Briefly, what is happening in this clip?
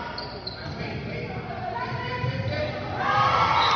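Volleyball rallies in a reverberant gym: the ball being hit and bouncing on the hardwood court, with bursts of players' and spectators' shouting and cheering as points are won, several times.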